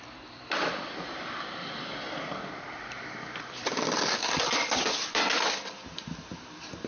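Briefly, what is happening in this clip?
Skateboard wheels rolling on pavement with a few sharp board pops.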